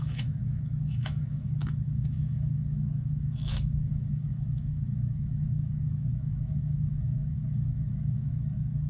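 Paper planner stickers being peeled from their sheet and pressed onto a page: a few soft clicks and a brief crackle of peeling paper about three and a half seconds in, over a steady low hum.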